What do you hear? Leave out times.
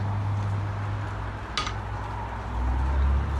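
Meat sizzling on a charcoal grill.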